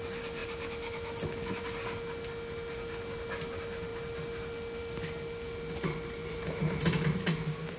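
Samoyed dog panting, with scattered small clicks and taps, a faint steady hum, and a louder low pulsing sound over the last two seconds.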